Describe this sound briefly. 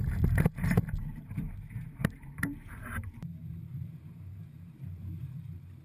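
Wind on the microphone and choppy water slapping against the hull of a small fishing boat, with scattered knocks and bumps.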